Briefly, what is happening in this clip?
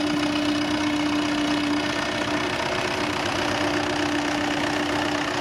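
Vintage tractor engine running steadily under load as it pulls a mounted plough through stubble.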